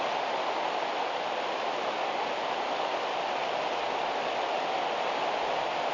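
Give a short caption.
Heavy rain falling in a steady, even hiss on the plastic roof of a hoop house.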